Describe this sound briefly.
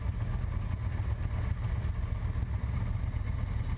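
Cruiser motorcycle engine running with a steady low rumble, heard from the rider's seat.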